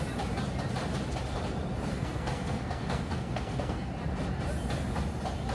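R68 subway train running on the track, a steady heavy rumble with wheels clicking over the rail joints.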